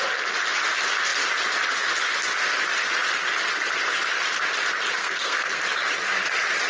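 Large audience applauding: a dense, steady clatter of many hands clapping, dying away near the end.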